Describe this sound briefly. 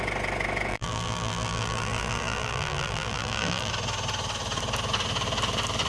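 Compact tractor's engine idling steadily.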